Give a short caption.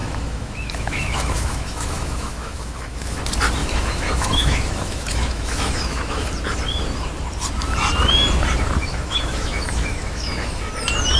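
Two white shepherd dogs play-wrestling with inhibited, gentle mouthing bites, with panting and scuffling.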